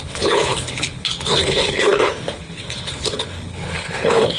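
A spoon scraping and clinking against a glass measuring jug as a wet sand-and-cement mix is stirred, in irregular strokes with a few sharp knocks.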